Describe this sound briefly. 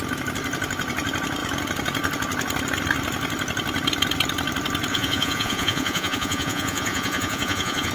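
Small single-cylinder diesel engines of paddy-field mud levelers running steadily under load as they drag leveling boards through rice-paddy mud that has begun to dry and turn sticky.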